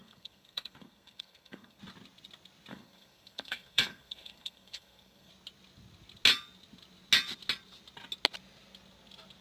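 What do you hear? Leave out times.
Chopsticks clicking and tapping against a metal bowl while stirring and coating a piece in batter: irregular light clicks.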